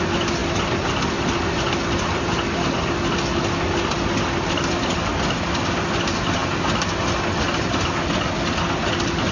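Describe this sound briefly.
Smyth Freccia 150 L book-sewing machine running: a fast, steady mechanical clatter of its sewing and feeding mechanism.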